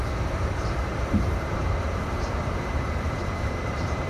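R68A subway car running at speed, heard from inside the car: a steady low rumble of wheels on the track with a faint steady high tone, and a single knock about one and a half seconds in.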